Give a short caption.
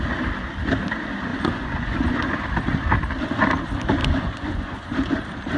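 Dog sled travelling over snow behind its team: a steady hiss and scrape of the runners, with scattered clicks and knocks from the sled and a low rumble underneath.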